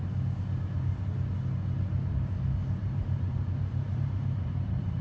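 Steady, deep mechanical drone, an even low hum with no revving or change in pitch.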